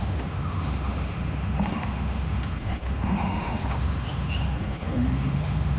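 Two short, high chirps about two seconds apart, each dipping and then rising in pitch, over a quiet background with a few faint clicks.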